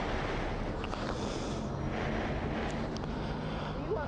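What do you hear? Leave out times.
A motorcyclist breathing heavily right at his helmet-mounted microphone after being knocked down in a crash, over a steady rush of mic noise and passing traffic.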